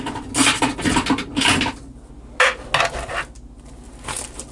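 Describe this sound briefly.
Irregular clatter and clicks of metal parts and connectors being handled on a workbench.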